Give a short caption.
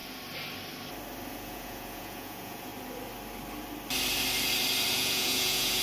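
Rotary double-head honey spoon filling and sealing machine running with a steady mechanical hum.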